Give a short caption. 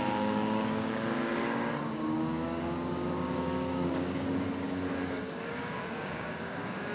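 Engines of several skid-plate race cars revving together, their overlapping pitches rising and falling as the throttles open and close.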